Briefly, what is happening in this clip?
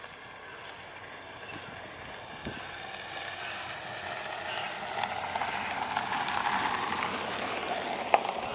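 A railway locomotive at work.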